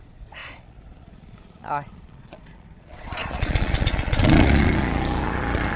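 Takata four-stroke gasoline engine with a gear-driven slanted output shaft being pull-started about three seconds in. It catches on the first pull and settles into a steady run.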